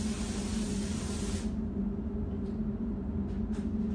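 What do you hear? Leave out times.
Compressed-air paint spray gun hissing in three bursts as the trigger is pulled, laying down the first coat of paint on a car body.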